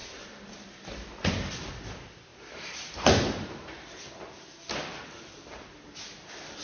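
Thuds of a body falling onto padded dojo mats as an aikido student is thrown and takes breakfalls. There are two heavy thuds about two seconds apart, the second the loudest, then lighter thumps.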